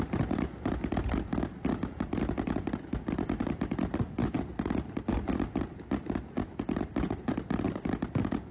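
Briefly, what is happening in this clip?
Fireworks display.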